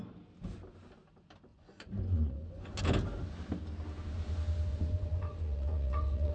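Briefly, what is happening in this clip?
ASEA traction elevator: clatter and clicks as the car door and folding gate are handled.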